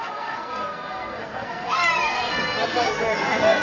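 Sideline voices of spectators and players calling out at an outdoor football game. About halfway through, one voice rises into a long shout whose pitch slowly falls.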